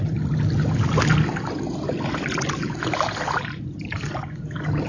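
Water splashing and trickling, an uneven watery sound that eases off a little in the second half.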